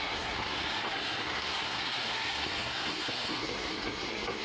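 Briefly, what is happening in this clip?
Class 150 Sprinter diesel multiple unit approaching and running past along the platform.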